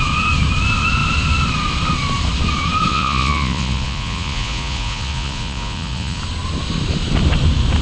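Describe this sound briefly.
Wind rushing over the microphone of an airborne camera as a low buffeting rumble.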